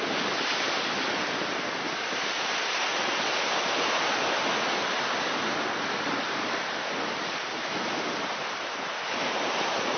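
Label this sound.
ocean waves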